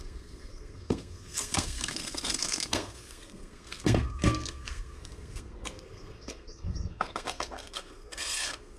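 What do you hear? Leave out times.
Steel tongs clanking and scraping inside a metal stockpot while a hot aluminum bronze casting in its plaster mold is fished out, with a few sharp metallic knocks, one of which rings briefly.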